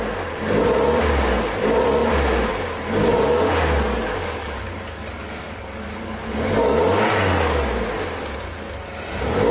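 A 1981 Alfa Romeo Spider Veloce's twin-cam four-cylinder engine revving through its stock exhaust, heard at the tailpipe. It gives four quick blips of the throttle, then two slower, longer revs in the second half.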